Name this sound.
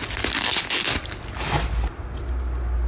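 bubble wrap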